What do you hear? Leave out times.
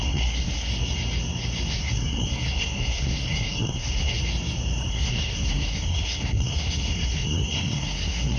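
Chorus of night insects: a steady high-pitched trill with rhythmic pulsing chirps, over a low rumble.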